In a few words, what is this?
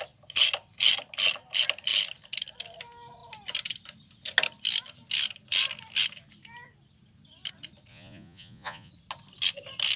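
ratchet wrench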